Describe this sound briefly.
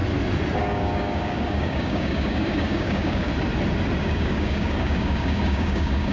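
Union Pacific freight train rolling past at speed: a steady rumble of tank cars on the rails.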